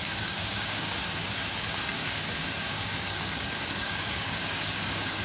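Steady low hum with a hiss over it from a wok of chicken and vegetables cooking on a gas stove, with no clear knocks or scrapes standing out.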